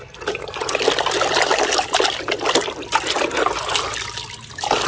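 Water trickling and splashing, with many small knocks, as mud-covered toy trucks are washed.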